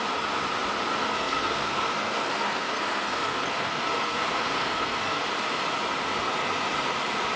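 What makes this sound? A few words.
blower fan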